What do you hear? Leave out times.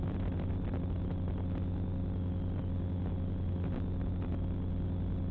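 Racing drone in flight, heard as the audio of its FPV video recording.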